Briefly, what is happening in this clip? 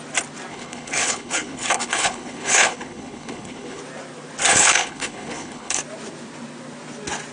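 Dog nudging a bunch of keys while pushing a towel over them, trying to bury them: the keys jangle and clink in short, scattered bursts over a faint steady hum.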